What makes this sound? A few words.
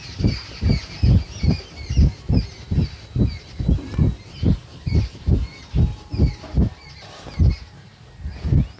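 thumps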